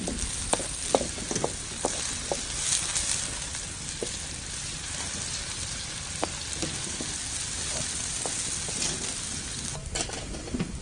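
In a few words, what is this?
frying pan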